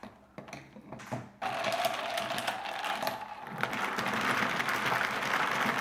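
Ice cubes rattling and clinking against glass mason jars as iced coffee is stirred with straws, a steady rattle starting about one and a half seconds in, after a few soft clinks.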